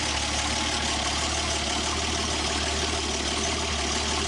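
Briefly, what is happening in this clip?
Volvo Penta AQ170 marine engine, a B30 straight-six, running steadily.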